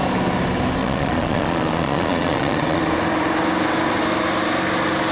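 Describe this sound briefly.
Big-rig semi truck's diesel engine at full throttle pulling a weight sled, running loud and steady.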